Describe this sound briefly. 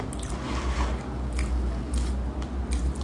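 Close-miked eating of soft, dense Basque cheesecake: chewing with irregular short mouth clicks, and a metal spoon scooping into the cake.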